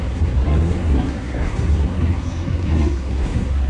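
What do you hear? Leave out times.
Cabin noise inside a moving bus: the engine's low steady hum, with road noise.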